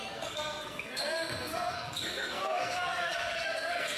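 Live basketball game in a large gym: voices calling out over a ball bouncing on the hardwood court, with the hall's echo.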